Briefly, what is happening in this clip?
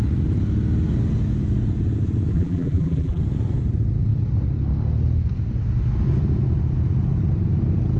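Motorcycle engines running while riding in a group, a steady low rumble with wind rush on the microphone.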